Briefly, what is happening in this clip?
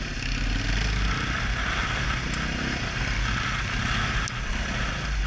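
Husqvarna two-stroke enduro dirt bike running under way on a dirt trail, heard from a helmet camera with heavy wind buffeting.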